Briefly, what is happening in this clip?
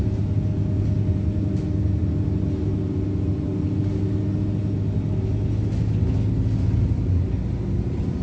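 Wright StreetLite bus heard from inside the saloon while running at speed: a steady engine, drivetrain and road rumble whose tones shift up and down. A few knocks and rattles come through.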